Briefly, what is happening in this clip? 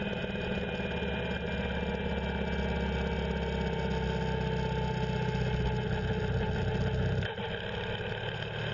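BMW R 1150 GS's air/oil-cooled boxer twin running under way, its pitch gliding up and down with the throttle.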